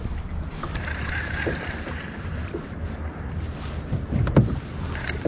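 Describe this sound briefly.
Fishing from a kayak.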